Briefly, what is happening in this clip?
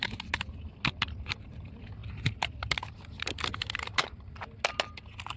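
Sharp clicks and knocks of plastic toy cars, a toy remote control and batteries being handled, over a steady low hum.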